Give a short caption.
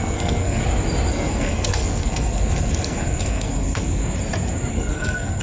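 A metal spoon clicks sharply against a ceramic bowl a few times while scooping food, over a steady low rumble of background noise.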